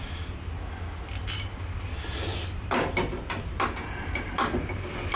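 A few sharp, light clicks and taps, about five at uneven spacing, in the second half, with a brief faint hiss shortly before them: a bolt and small hardware being handled while the bolt is readied with thread locker.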